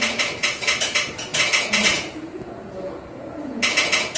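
Telegraph sounder clicking out Morse code in quick, uneven clicks, pausing for about a second and a half midway.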